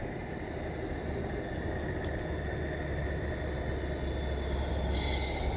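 RC tractor-trailer rolling past on asphalt: a steady low rumble with a faint mechanical whine, and a short hiss about five seconds in as the trailer clears.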